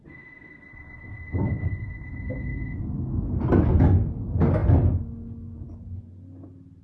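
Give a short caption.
London Underground 1972 stock train doors closing.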